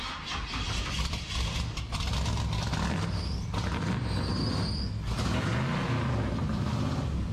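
Pickup truck's engine starting cold and running, revved several times so its pitch rises and falls; a short high squeal sounds about three and a half seconds in and again near five seconds. The engine needs the throttle because it only idles on its own once warm.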